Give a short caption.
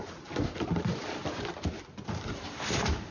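Cardboard shipping box being handled and opened by hand: the flaps scrape and rustle.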